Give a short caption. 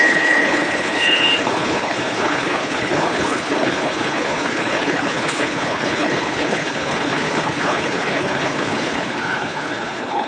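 Interior running noise of a United Streetcar-built streetcar in motion: a steady rolling rumble and hiss from wheels on rail and the car's equipment, with a few brief thin high squeals.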